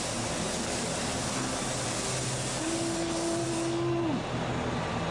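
Chevrolet Camaro SS's 6.2-litre V8 running at low speed through its newly repaired exhaust, with a steady hiss over it that drops away about four seconds in.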